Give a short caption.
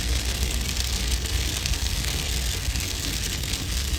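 Steady storm ambience: a deep, even wind rumble under a continuous hiss, with faint fine patter of falling hail or snow.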